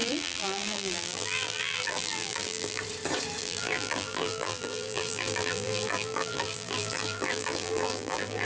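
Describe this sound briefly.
Chopped onions and curry leaves tipped into hot oil in a kadai.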